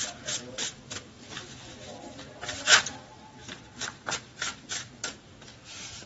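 A deck of cards being shuffled by hand: a faint run of quick snaps, about three a second, with a louder one about two and a half seconds in.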